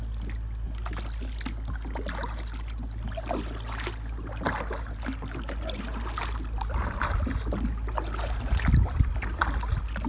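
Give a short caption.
Water lapping and trickling against the hull of a small paddle boat drifting on a calm river, with scattered small drips and knocks.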